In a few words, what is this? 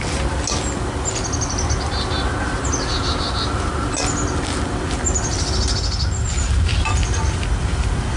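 birds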